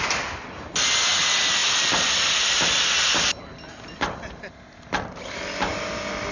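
A loud, even hiss that cuts in and out abruptly and lasts about two and a half seconds, followed by a few sharp knocks.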